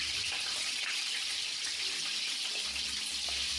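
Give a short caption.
Small fish (sprat) frying in hot oil: a steady sizzle with scattered crackles.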